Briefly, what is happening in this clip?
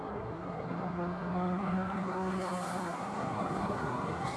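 Electric passenger train rolling across a steel truss bridge: a steady rumble, with clusters of rapid wheel clicks over rail joints.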